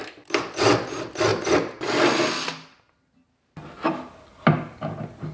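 A ratchet wrench clicking in short strokes as the bonnet hinge bolts are undone. After a short gap, the hard plastic snorkel body rubs, scrapes and knocks against the Suzuki Jimny's guard and hinge as it is slid into place.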